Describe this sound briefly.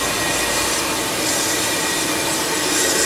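BR Class 2MT tank steam locomotive (41312) and its coaches moving slowly along the track.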